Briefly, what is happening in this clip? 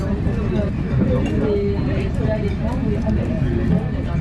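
Restaurant dining-room chatter: several voices talking at once in the background, with a few light clinks of cutlery.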